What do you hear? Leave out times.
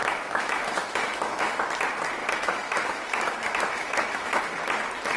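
Concert audience applauding.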